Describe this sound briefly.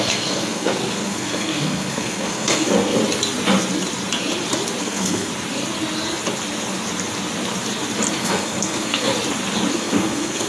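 Vadai deep-frying in hot oil in a steel kadai: a steady bubbling sizzle, with a few light clinks of a steel spatula against the pan as they are turned.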